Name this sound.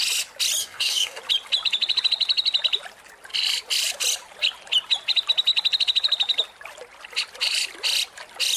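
bulbul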